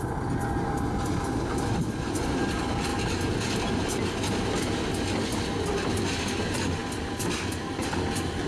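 CC 201 diesel-electric locomotive running light past at close range: a steady diesel engine rumble with wheels clicking over the rail joints, and one sharper knock about two seconds in.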